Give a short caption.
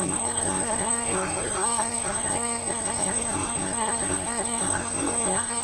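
Aquarium water trickling and bubbling steadily, with many small irregular drips and pops.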